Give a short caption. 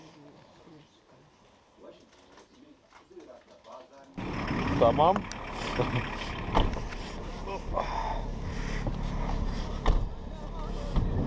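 Engine and road noise heard inside a moving minivan's cabin.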